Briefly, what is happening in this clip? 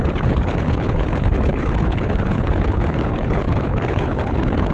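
Motorcycle ride on a wet road: steady rush of wind and road noise on the bike-mounted microphone, with no distinct engine note standing out.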